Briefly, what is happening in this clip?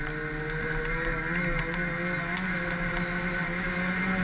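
Ski-Doo snowmobile's two-stroke engine, heard from on the sled, revving up and down over and over as it rides through drifts.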